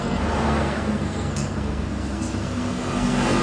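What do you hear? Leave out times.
A metal spoon and fork clinking and scraping against a ceramic plate while eating, in short scattered clicks. Under it runs a low engine rumble that swells and fades several times.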